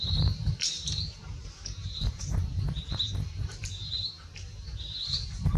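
Short high chirping calls, about one a second, over a low rumble.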